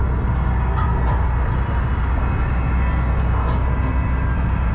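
Tractor engine running steadily as it tows a water-filled land roller drum over loose dirt, with a few faint ticks about a second in and again near the end.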